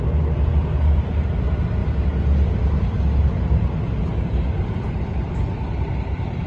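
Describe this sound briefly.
Warmed-up Cummins ISX inline-six diesel engine of a semi tractor idling steadily, a low, even rumble.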